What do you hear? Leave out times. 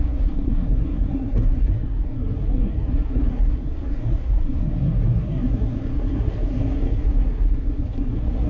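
Steady low rumble of road and engine noise from a Dodge Charger 3.5 on the move.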